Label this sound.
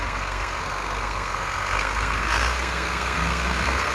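tractor engine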